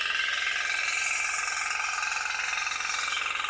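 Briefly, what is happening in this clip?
Power weeder's small engine running steadily under load as its rotor tills the soil.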